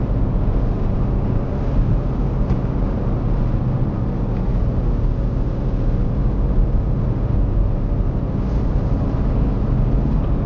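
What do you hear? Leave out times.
Car engine and tyre noise heard inside the cabin while driving steadily on a snow-covered road, a continuous low hum.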